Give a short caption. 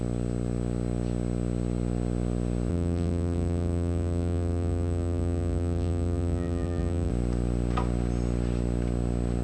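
Steady electrical hum with many evenly spaced overtones and a thin high whine running under the soundtrack.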